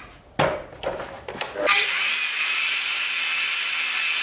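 A few light knocks as the jig and board are handled. About two seconds in, a sliding mitre saw is switched on: its motor spins up with a rising whine, then runs steadily at full speed as the blade is brought down to cut the second kerf of a notch in the board.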